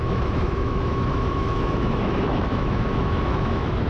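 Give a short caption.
Go-kart running flat out on a circuit, heard onboard: wind rushing over the microphone with a thin whine from the kart's drive.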